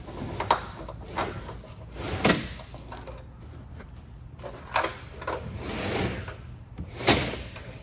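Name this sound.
knocking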